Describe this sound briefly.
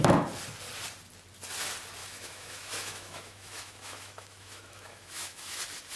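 Thin plastic wrapping crinkling and rustling in repeated bursts as it is pulled off a leather holster on the bench.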